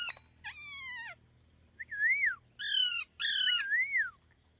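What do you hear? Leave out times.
Indian ringneck parakeets calling in bouts: runs of rapid harsh chatter, screeches that slide down in pitch, and short whistled notes that rise and fall.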